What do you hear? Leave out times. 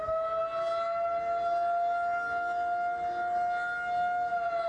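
Federal Signal 2001-SRN battery-powered rotating outdoor warning siren sounding a steady tone during a test.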